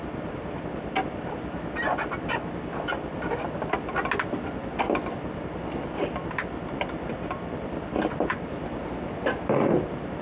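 Needle-nose pliers working the wire leads on a radio chassis: scattered, irregular light clicks and ticks, with a louder scrape and rustle near the end.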